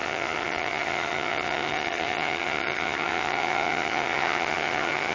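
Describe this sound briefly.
Kintetsu 8000 series electric train gaining speed: the whine of its traction motors and gears rises slowly in pitch and grows louder over a steady hum, with a few sharp knocks.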